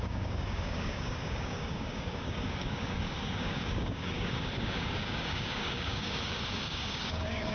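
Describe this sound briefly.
Combine harvester running steadily, with wind on the microphone.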